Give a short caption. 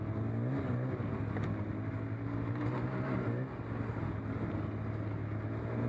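Snowmobile engine running under the rider, with short rises and falls in revs as the throttle is worked along the trail.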